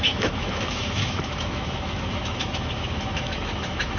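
Boat engine running steadily under way, with a few sharp ticks in the first half second.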